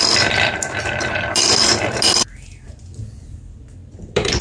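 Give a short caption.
Marbles rolling and clacking down a wooden marble run: a dense stream of clicks and knocks as they run along wooden tracks, drop through wooden blocks and hit each other.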